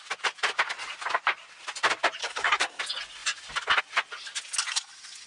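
Footsteps on a concrete floor and light knocks of timber being handled: a quiet run of short, irregular taps and clicks.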